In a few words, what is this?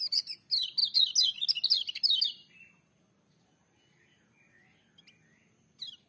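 white-eye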